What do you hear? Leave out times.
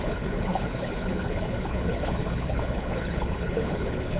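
Mountain stream rushing over and between boulders.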